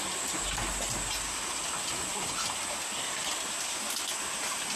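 Scattered light taps and clicks on a bamboo slat floor, with a sharp double click about four seconds in, over a steady high-pitched whine.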